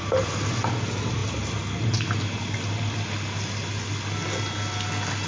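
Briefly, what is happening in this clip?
A wooden spoon stirring chunks of bottle gourd through mutton in an earthenware handi.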